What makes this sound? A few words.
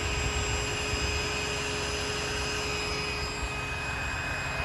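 air pump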